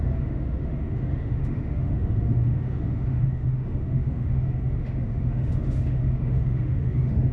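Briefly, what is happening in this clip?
Electric passenger train running at speed, heard from inside the carriage: a steady low rumble of wheels on rail, with a faint steady high tone.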